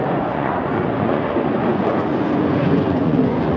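Engine noise from a display aircraft flying overhead, loud and steady, with a slowly shifting pitch.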